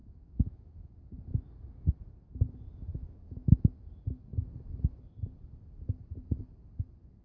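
A string of short, dull low thumps at irregular spacing, about two a second, over a faint steady hum.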